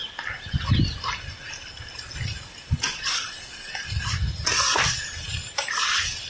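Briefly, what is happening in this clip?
Long metal spatula stirring and scraping wet spice masala in a steel kadai, with scattered sharp clinks of metal on the pan, over a soft frying sizzle.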